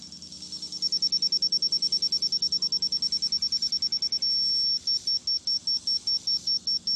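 Laser level receiver beeping as it is moved along a post to find the rotating laser's beam: a high beep that pulses rapidly, becomes a steady tone for a moment about four seconds in, then pulses more slowly. The steady tone signals the receiver sitting on the laser's level line.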